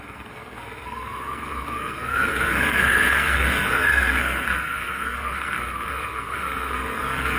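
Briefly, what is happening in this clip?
Motorcycle engine under way.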